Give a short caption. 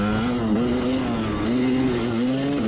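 Enduro motorcycle engine being ridden hard off-road, the revs rising and falling again and again with the throttle.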